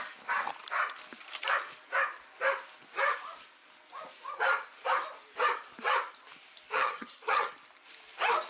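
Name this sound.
dog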